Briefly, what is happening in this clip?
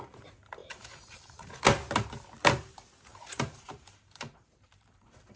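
Blue glue-and-activator slime being squeezed and kneaded by hand in a plastic tub.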